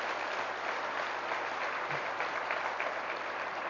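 A large seated audience in an auditorium applauding steadily.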